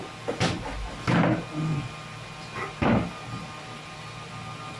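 Three sharp knocks of dishes and containers being handled and set down on a small table, the loudest about one and a half seconds in, over a faint steady hum.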